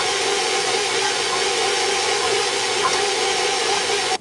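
Electric stand mixer running steadily at low speed, its beater working through batter as dry mix is poured in; the motor stops abruptly near the end.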